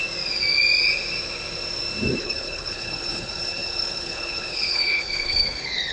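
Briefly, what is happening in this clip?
CNC lathe turning a 1045 steel bar under flood coolant.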